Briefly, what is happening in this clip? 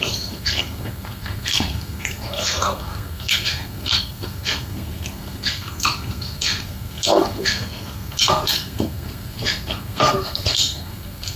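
Close-up chewing of a mouthful of rice and rohu fish curry, with many short, irregular wet clicks.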